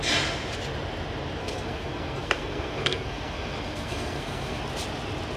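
Steady low rumble of an idling diesel engine. Over it come a few light clicks and a short scrape, like kitchen utensils being handled.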